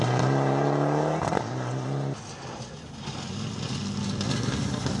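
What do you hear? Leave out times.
Rally cars accelerating hard out of a gravel corner, with gravel hissing under the tyres.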